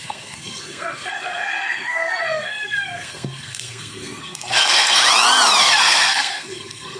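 A rooster crowing once, loudly, about four and a half seconds in: one harsh call of nearly two seconds that rises and then falls in pitch. Before it come softer, shorter chicken calls.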